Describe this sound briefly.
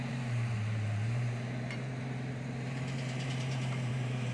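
Heavy construction machine's diesel engine running continuously with a low hum, its pitch dipping briefly now and then and settling at slightly different speeds.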